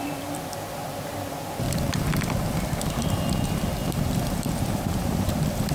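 A fly buzzes faintly. About one and a half seconds in, a wood campfire takes over, burning with a low rumble and sharp crackles and pops: a quick cluster at first, then scattered single pops.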